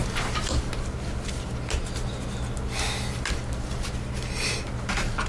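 Baseball trading cards being flipped through and sorted by hand: soft sliding and a handful of scattered light clicks as cards are moved from the front of the stack to the back, over a low steady hum.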